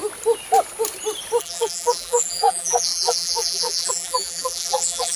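A fast, regular series of short low hooting calls, about four a second, alternating between a lower and a higher pitch. High chirping trills run above them through the middle.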